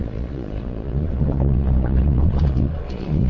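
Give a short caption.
Wind buffeting an open-air camera microphone: a low, uneven rumble that swells and fades, with a few faint clicks.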